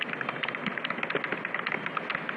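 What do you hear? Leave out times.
Computer keyboard keystrokes: quick, irregular typing, many separate key clicks.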